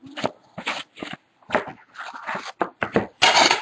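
Trading cards handled at a round metal tin: a string of short scrapes, slides and light clicks as cards are pulled out and shuffled. There is a sharp click right at the start, and the handling grows busier and louder near the end.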